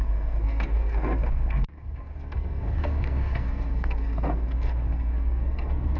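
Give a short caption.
Inside a car driven slowly over a rough, muddy dirt track: a steady low engine and road rumble, with frequent irregular knocks and rattles from the body and suspension over the bumps.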